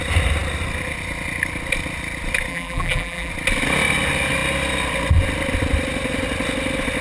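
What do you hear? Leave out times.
Yamaha YZ250F four-stroke single-cylinder dirt bike being ridden on a trail, picked up by a helmet camera.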